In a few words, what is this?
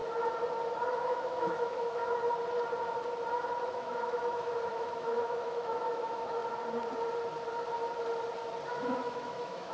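whine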